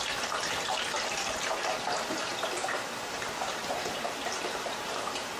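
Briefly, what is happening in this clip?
Chicken broth pouring from a carton into a glass measuring cup as it fills, over the crackle of vegetables sizzling in a pan.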